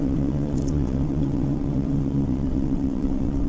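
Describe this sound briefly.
Road and engine noise of a car driving, heard inside the cabin: a steady low drone with a constant hum.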